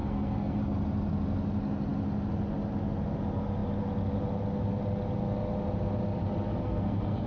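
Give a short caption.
Paramotor engine running steadily.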